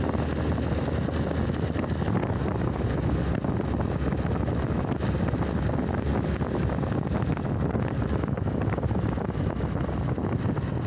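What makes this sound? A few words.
motorcycle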